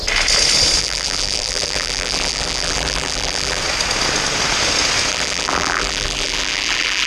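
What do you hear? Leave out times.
Sand poured from a plastic bucket into a black tube-shaped sack.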